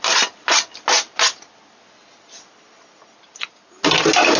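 Knife scraping diced tomato off a plastic cutting board: four quick scrapes in the first second and a half. A longer clatter of utensils being handled follows near the end.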